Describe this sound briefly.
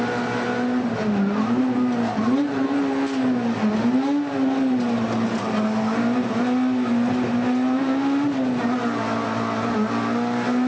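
Honda Civic Type R's 2.0-litre four-cylinder engine at high revs under hard throttle, heard from inside the cabin. The pitch holds high and dips briefly and climbs again many times through the run.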